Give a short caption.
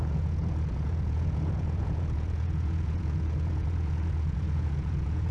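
A Sonex light aircraft's engine and propeller running steadily at idle while it taxis.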